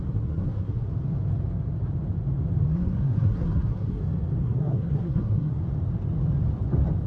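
Boeing 747-8 heard from inside the cabin: a loud, steady low rumble of engines and airflow that holds even throughout.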